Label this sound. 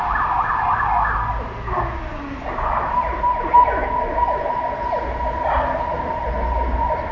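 street traffic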